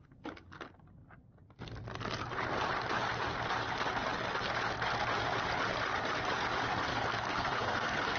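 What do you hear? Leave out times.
Plastic MRE hot beverage bag crinkling as creamer and sugar packets are torn and emptied into the coffee, with scattered rustles and crackles.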